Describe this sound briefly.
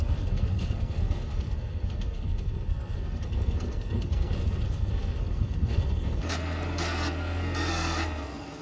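Heavy diesel truck under way, with a steady low engine and road rumble heard from inside the cab.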